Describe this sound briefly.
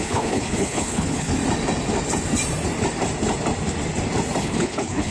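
ICF passenger coaches of an express train running past at speed, their wheels clattering rhythmically over the rail joints.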